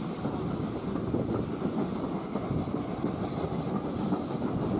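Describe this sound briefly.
Steam-hauled train at speed heard from an open carriage window, the train double-headed by GWR Manor 4-6-0 No. 7828 Odney Manor and GWR Mogul No. 9351. The coach wheels clickety-clack over the rail joints under a steady rush of wind and running noise, with steam from the locomotives working ahead.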